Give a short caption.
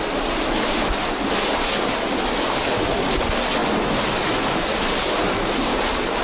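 Cold stream water rushing through a narrow rock gorge, a steady wash of noise, with the splashing of someone wading through it.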